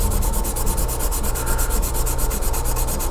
Sound effects > Objects / House appliances
FOLYMisc-Blue Snowball Microphone Eraser, Erasing Nicholas Judy TDC
An eraser erasing.
Blue-brand, Blue-Snowball, erase, eraser, foley